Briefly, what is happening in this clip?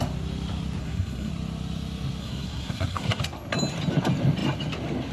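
Tracked hydraulic excavator's diesel engine running steadily.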